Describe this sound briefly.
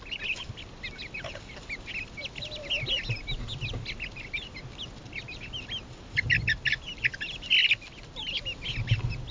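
A flock of young chickens peeping.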